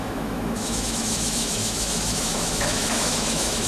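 Board duster rubbing across a chalkboard, erasing chalk writing: a steady scrubbing hiss that pauses briefly at the start and resumes under a second in.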